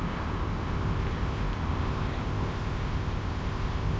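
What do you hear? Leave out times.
In-cabin running noise of a Bangkok MRT Yellow Line monorail train (Alstom Innovia Monorail 300, rubber tyres on a concrete guideway beam): a steady low rumble with a thin motor whine and a couple of light clicks.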